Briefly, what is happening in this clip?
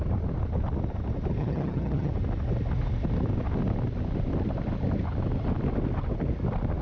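Wind buffeting the microphone of a camera on a moving motorcycle, over the steady running of the KTM 1190 Adventure's V-twin engine at road speed.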